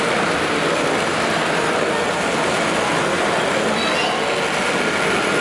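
Steady din of a busy exhibition hall: background chatter mixed with the running rattle of model trains on tinplate track.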